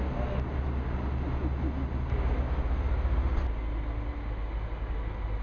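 Steady low rumble of a cruise ship's open-deck ambience, with the low band shifting about three and a half seconds in.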